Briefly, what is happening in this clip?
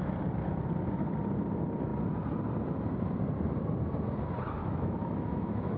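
Go-kart running at racing pace, heard from the driver's helmet.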